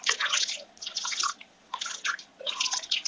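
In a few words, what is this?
food mixing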